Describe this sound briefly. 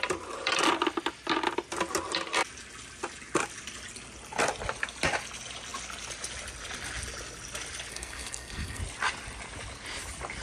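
Marbles clicking and knocking as they roll down a wooden marble run, in irregular clusters of sharp clacks, over a steady sound of running water.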